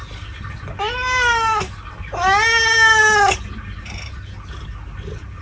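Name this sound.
cat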